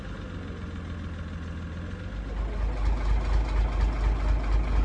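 A crane truck's diesel engine running at idle. A little over two seconds in, the sound grows louder and deeper, with an even throb.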